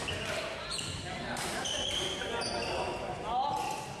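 A badminton rally: rackets hitting a shuttlecock every second or so, with court shoes squeaking on the wooden floor, in a large echoing sports hall. Players' voices carry throughout, one rising sharply and loudest near the end.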